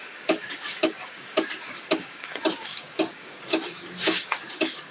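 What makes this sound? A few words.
clock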